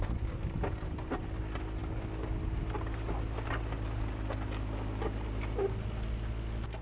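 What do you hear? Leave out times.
Komatsu PC15R mini excavator's diesel engine running steadily, with repeated crunching and clicking of loose gravel under its tracks and dozer blade as it pushes the road surface.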